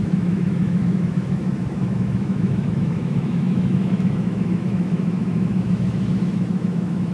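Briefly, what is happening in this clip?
A car driving on a city road, heard from inside: a steady low rumble of engine and tyres.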